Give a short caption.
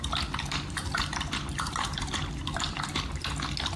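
A dog lapping raw goat milk from a bowl.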